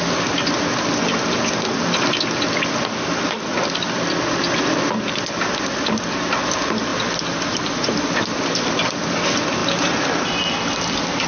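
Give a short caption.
Metal scraper spreading and pressing fish-cake paste on a plastic board, with scattered scrapes and clicks over a steady hiss.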